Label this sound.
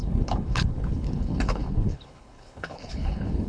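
wind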